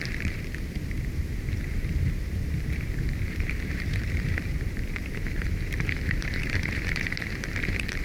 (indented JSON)
{
  "title": "lake Alausas, Lithuania, small pieces of ice",
  "date": "2021-04-09 16:25:00",
  "description": "hydrophone just under the moving small pieces of ice on a lake",
  "latitude": "55.63",
  "longitude": "25.71",
  "altitude": "140",
  "timezone": "Europe/Vilnius"
}